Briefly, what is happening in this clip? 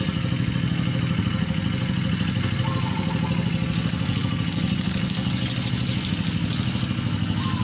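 A motor running steadily with a low, even throb.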